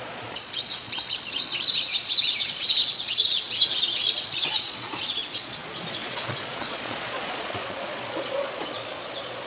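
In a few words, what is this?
swift flock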